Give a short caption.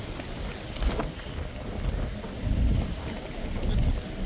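Wind buffeting the microphone on a moving tour boat, coming in uneven low gusts.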